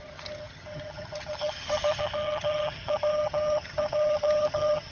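A 70-centimetre amateur radio repeater sending its Morse code identification, heard through the speaker of a Yaesu FT3D handheld transceiver: one steady-pitched tone keyed in short and long beeps, starting about a second in and stopping near the end.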